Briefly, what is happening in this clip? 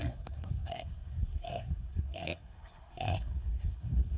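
Pigs grunting.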